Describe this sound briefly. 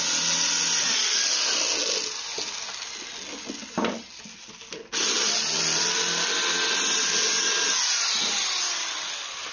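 Corded electric drill boring into a plywood panel, the motor's pitch rising and falling as it works under load.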